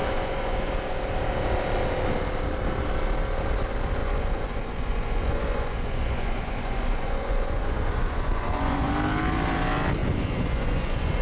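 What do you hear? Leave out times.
Yamaha MT-07's parallel-twin engine, ridden and accelerating, rising in pitch and dropping back several times as it revs up and shifts gears.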